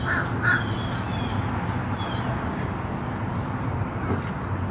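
A bird calling several times in quick succession at the start, then once more about two seconds in, over a steady low background noise.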